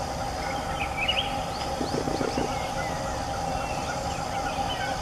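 Forest ambience: small birds chirping with quick rising and falling notes over a steady insect drone, and a short, rapid run of low clucks about two seconds in.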